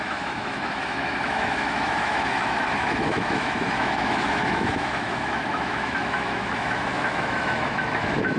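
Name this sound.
reversing alarm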